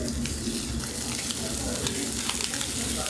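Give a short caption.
Chicken yakitori skewers sizzling over a binchotan charcoal grill, with a steady hiss and many sharp crackles and pops from the fat dripping onto the hot coals. A steady low hum runs underneath.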